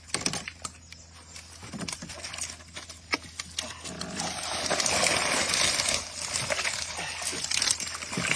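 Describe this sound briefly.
Water splashing and sloshing against a wooden boat.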